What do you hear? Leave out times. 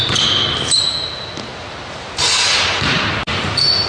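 A basketball being dribbled hard on a hardwood gym floor, a quick run of bounces that echo in the large hall. Basketball sneakers squeak on the court again and again as the player cuts and changes direction.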